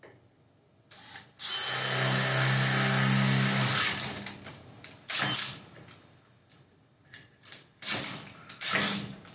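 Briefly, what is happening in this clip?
DeWalt XR cordless drill boring pilot holes through a lock-prep template into an aluminum door stile, recessing each hole so the router will not jump later. It runs in several steady bursts.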